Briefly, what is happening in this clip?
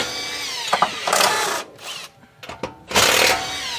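Impact wrench hammering in three short bursts, each trailing off in a falling whine as the motor spins down, used on the front suspension of a car being stripped for a coilover install.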